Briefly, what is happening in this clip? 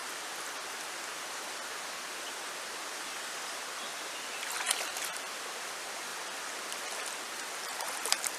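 Shallow river water running over stones, a steady rushing hiss, with a few short sharp clicks scattered through it.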